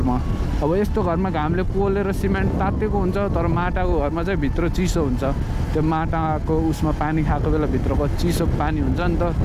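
A man talking almost without pause over the steady low rumble of a motorcycle ride.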